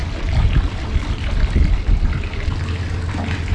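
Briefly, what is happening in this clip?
A sailing yacht's inboard engine running steadily at low speed, with water trickling.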